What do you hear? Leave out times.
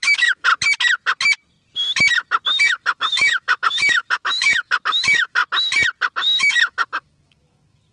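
Grey francolin (teetar) calling.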